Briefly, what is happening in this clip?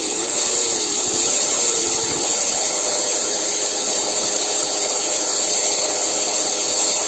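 Washing machine motor driving a homemade chainsaw bar and chain from a speed controller.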